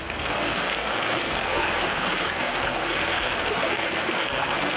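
Shallow stream running over rocks: a steady rush of water that comes up a moment in and holds level.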